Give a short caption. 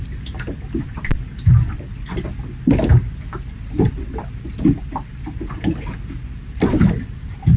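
Small waves lapping and slapping irregularly against the hull of a small anchored boat.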